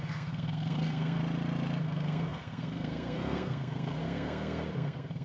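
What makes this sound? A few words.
ATV engine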